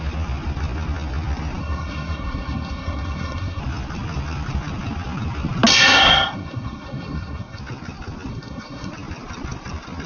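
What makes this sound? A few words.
motorcycle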